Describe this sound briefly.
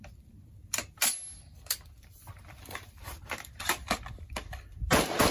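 A string of gunshots from a 300 Blackout AR-15 rifle with a 16-inch upper, firing a magazine of mixed ammunition.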